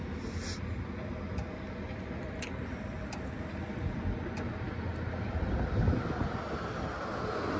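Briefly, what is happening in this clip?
Street traffic.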